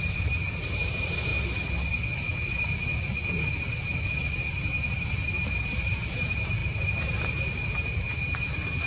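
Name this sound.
insects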